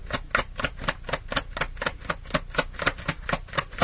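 A tarot deck being shuffled by hand, the cards clicking against each other in a fast, even rhythm of about seven clicks a second.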